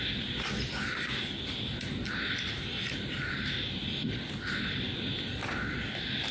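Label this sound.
paper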